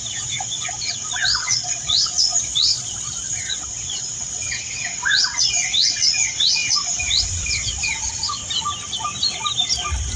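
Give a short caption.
Many birds chirping and calling, with short rising and falling notes and repeated trills, over a steady high insect drone.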